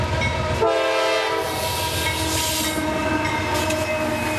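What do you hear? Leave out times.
CSX GE diesel freight locomotive climbing the grade and passing close by, blowing its air horn in several blasts, one of them short, over a steady low engine rumble.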